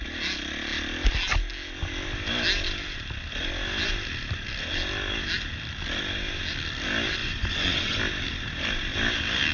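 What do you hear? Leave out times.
Dirt bike engine, heard from on board the camera rider's bike, revving up and down again and again with the throttle through turns and jumps, with wind rumbling on the microphone.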